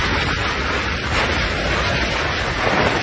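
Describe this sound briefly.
Blizzard wind blowing hard across the microphone: a steady rushing noise that swells and eases slightly in gusts.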